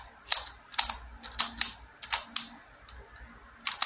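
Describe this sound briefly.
QiYi MoFangGe Master Pyraminx, a four-layer pyramid twisty puzzle, being turned by hand as it is scrambled.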